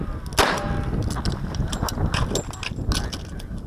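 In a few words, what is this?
revolver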